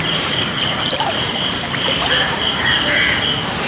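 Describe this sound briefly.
Outdoor insect chorus: a steady high-pitched buzz over a chirping insect pulsing in runs.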